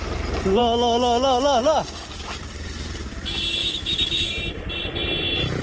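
Bajaj Pulsar NS200 single-cylinder motorcycle running with a steady low rumble, heard from the rider's position, with a person's long, wavering yell about a second in.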